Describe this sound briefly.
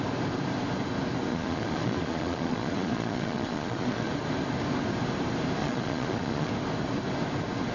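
GM Astra's air-conditioning blower fan running, a steady loud rush of air out of the dashboard vent, with the A/C switched on and the vent air cooling.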